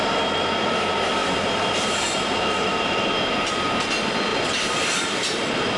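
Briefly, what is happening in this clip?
Union Pacific double-stack container train passing through.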